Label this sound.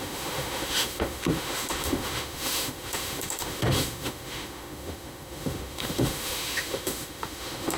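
clicks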